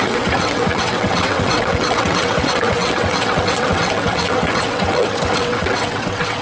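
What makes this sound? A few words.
stationary engine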